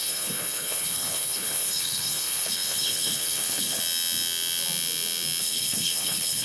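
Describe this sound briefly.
Electric tattoo machine buzzing steadily while lining a tattoo outline.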